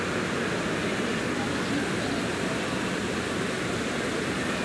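Steady wash of running and splashing water from splash-pool mushroom fountains, with people's voices mixed in.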